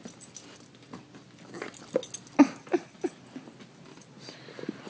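A dog whining in a string of short whimpers, several in quick succession between about two and three and a half seconds in, begging for a carrot.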